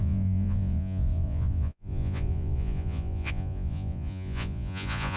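Drink powder poured from a paper packet into a plastic water bottle, followed by scattered clicks and crinkles of the plastic bottle and its cap being handled, which grow busier near the end. A low steady hum stops about a second in, and the sound cuts out briefly about one and a half seconds in.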